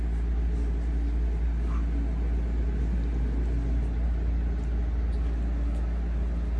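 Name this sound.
hum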